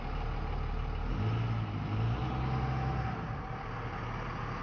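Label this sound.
truck engine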